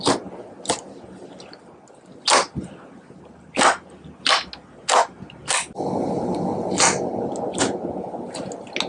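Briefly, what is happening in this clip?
Slime being kneaded and pressed by hand, giving irregular sharp pops and clicks as trapped air bursts. Two stretches of soft, wet squishing come between the pops.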